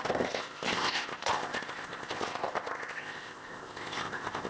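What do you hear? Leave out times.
Skateboard wheels rolling over pavement, broken by about a dozen sharp clacks of tails popping and boards landing, with grinding on ledges.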